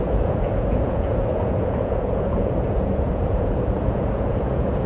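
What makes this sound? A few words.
wind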